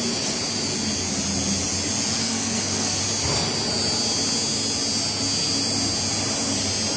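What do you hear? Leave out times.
Steady background hum of a large exhibition hall, a low drone with a constant high hiss over it and a few faint clicks.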